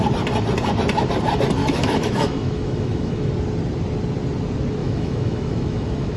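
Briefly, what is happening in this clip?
Hand file rasping in repeated short strokes across a metal pressure-washer quick-connect plug, taking off a burr raised on its edge.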